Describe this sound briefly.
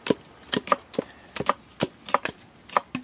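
Wooden curd churner pounding banana and papaya in a steel pot.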